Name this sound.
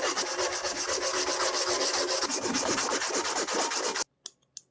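metalworking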